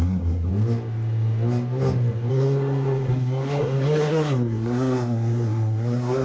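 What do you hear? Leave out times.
Citroën Saxo Cup race car's four-cylinder engine heard from inside the cockpit.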